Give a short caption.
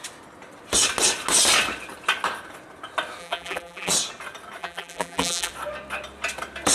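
Boxing-gloved punches landing on a hanging heavy bag in irregular flurries, each hit a sharp smack with the bag's hanging chain clinking.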